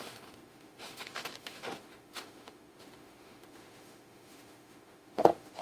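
Cardboard packaging being handled: scattered rustles and scrapes in the first couple of seconds, then a sharp knock about five and a half seconds in, followed by a lighter click.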